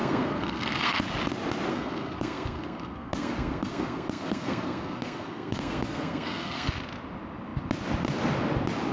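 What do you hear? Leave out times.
Fireworks display: a rapid, irregular series of sharp bangs from aerial bursts over a continuous crackle, with spells of hissing.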